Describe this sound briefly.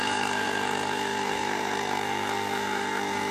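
A Nespresso capsule machine's pump hums steadily while brewing espresso over ice.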